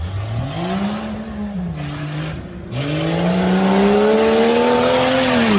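Off-road truck engine revving hard as the truck accelerates along a dirt trail toward the listener. The pitch climbs, drops back about one and a half seconds in, then climbs again, with a loud rushing noise building as the truck gets close.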